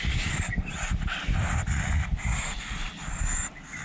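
A cat rubbing up against a stroking hand right at the microphone: close, irregular low rustling and soft thuds of its fur and body brushing past.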